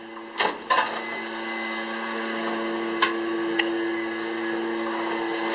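A low, sustained suspense drone from the film score, a few steady held notes that start abruptly and swell slightly. Over it, a couple of thuds about half a second in and two sharp taps around three and a half seconds in as a sneakered foot steps onto the tile floor.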